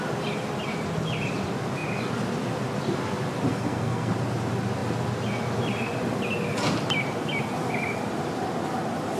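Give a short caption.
Honeybees buzzing around their hive, a faint steady hum.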